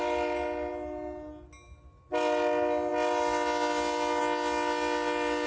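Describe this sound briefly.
Union Pacific GP60 diesel locomotive's air horn sounding two long blasts, a chord of several notes, warning at a road crossing.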